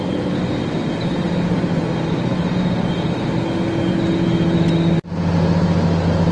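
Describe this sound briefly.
Large excavator diesel engine running steadily with a low hum.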